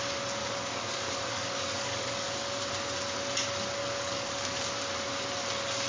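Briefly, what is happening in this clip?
Chicken breasts sizzling in oil on a griddle pan over a gas burner: a steady hiss with a steady hum underneath.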